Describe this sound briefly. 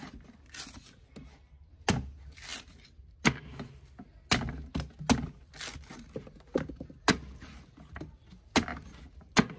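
Machete chopping and shaving the fibrous husk off a young green coconut on a wooden table: repeated sharp cuts and knocks with scraping in between.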